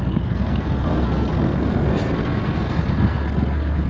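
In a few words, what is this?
traffic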